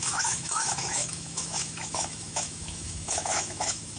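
A spoon stirring powdered spices into thick, hot onion-tomato masala in a kadhai: irregular wet squelches, clicks and scrapes of the spoon against the pan.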